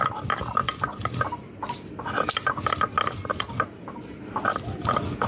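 Stone muller grinding dry-fried red chillies on a flat stone slab (shil): repeated gritty, crackling scraping strokes in bursts as the brittle chillies are crushed into a coarse paste.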